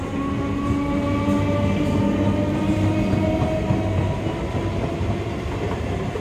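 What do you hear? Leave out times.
Electric multiple unit (EMU) local train accelerating, its traction motors whining in several tones that rise steadily in pitch over the loud rumble of wheels on rail.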